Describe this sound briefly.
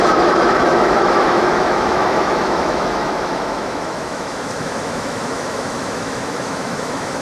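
Freight train of swap-body wagons rolling by on the tracks.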